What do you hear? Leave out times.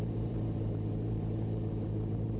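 Light aircraft engine restarted in flight on the first try. Airflow noise and a click come first.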